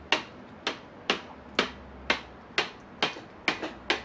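Knife cutting down through a large gelatin grape jelly, its edge clicking against the steel tray beneath at an even pace of about two clicks a second, each with a short metallic ring.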